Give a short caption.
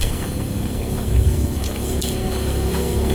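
Biting into and chewing a piece of fresh pineapple: wet, squishy chewing with a few sharp mouth clicks.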